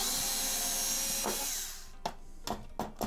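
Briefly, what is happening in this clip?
Electric screwdriver with a Torx bit backing screws out of a console's metal chassis. It gives two runs of a steady motor whine, with a few sharp metallic clicks between them.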